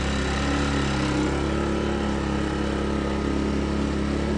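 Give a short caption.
Small Sportsman 1000-watt inverter generator started up.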